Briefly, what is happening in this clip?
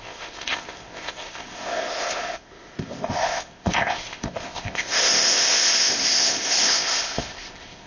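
Layers of a stab-vest armour panel being pulled apart by hand: fabric rustling and tearing as the fine chainmail layer is peeled back off the quilted layer beneath, with scattered clicks.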